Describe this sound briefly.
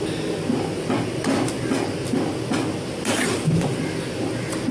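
A metal ladle stirring sambar in a metal pan, clinking and knocking against the pan's side in irregular short strikes.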